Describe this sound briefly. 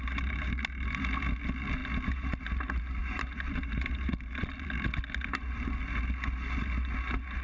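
Mountain bike riding over a rough dirt trail: steady wind rush on the microphone, with frequent small rattles and knocks from the bike and tyres on the bumpy ground.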